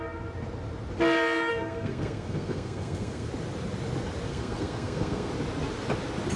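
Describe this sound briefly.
SEPTA electric multiple-unit commuter train sounding its air horn as it approaches.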